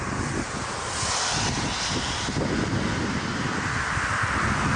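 Airbus A380's four jet engines on a wet runway during the landing rollout: a broad rushing noise over a heavy rumble that builds over the last few seconds. Gusty wind buffets the microphone.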